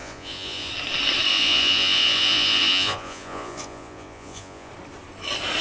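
A long draw on a Uwell Crown 3 sub-ohm vape tank with its 0.25-ohm coil firing at 77 watts: a steady airy hiss of air and vapour pulled through the tank for about two and a half seconds. Then a quieter pause, and an exhale begins near the end.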